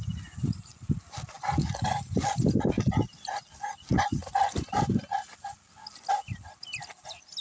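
Pakistani Bully Kutta dog making a rapid run of short, repeated vocal sounds. Louder, deeper sounds come about one and a half to two and a half seconds in.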